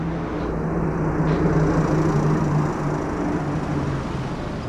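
A car passing close by on the street. Its engine and tyre noise swell to a peak about one and a half seconds in and then fade, with the engine note falling slightly as it goes away.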